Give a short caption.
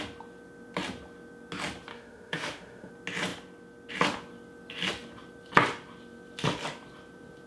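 Chef's knife slicing jalapeño peppers into rings on a plastic cutting board.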